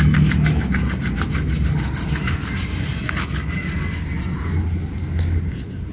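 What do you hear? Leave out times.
Pink crayon rubbed quickly back and forth on craft paper, colouring in a shape, with a low steady hum underneath.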